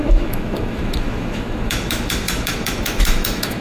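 Quick, even, light hammer taps on a bezel pusher, hammer setting a stone into a metal bezel: about five or six sharp taps a second, starting about one and a half seconds in and pausing near the end.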